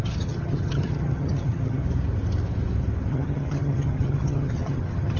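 Steady low hum of a car's running engine heard inside the car's cabin, with faint light clicks from snack cups and food being handled.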